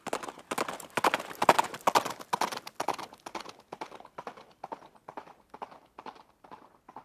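Horse hooves clip-clopping in a steady trotting rhythm, about three or four strokes a second, loudest in the first half and then fading away.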